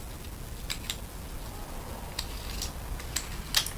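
Light, scattered clicks and taps from a small pocket flashlight being handled and opened, with a duller knock near the end.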